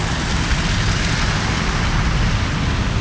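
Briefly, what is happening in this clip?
Steady traffic on wet, slushy streets, with car horns honking: a few short honks.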